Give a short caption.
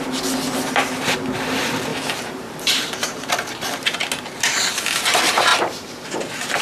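Pages of a large paperback colouring book being turned and pressed flat by hand: paper rustling and sliding under the palm, with a couple of sharp paper snaps.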